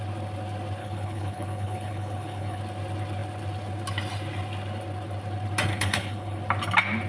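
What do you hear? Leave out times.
A steady appliance-like hum runs underneath a simmering pot.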